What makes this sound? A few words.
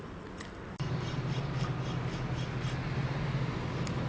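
engine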